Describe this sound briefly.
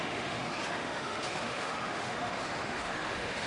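Chamberlain LiftMaster garage door opener running as the sectional garage door rolls down its tracks to close: a steady mechanical rattle with a few sharp clicks along the way.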